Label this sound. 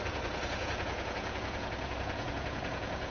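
truck engine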